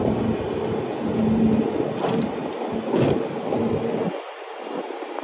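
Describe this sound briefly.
Resort buggy (golf cart) driving, with air rushing past the microphone and a few sharp knocks.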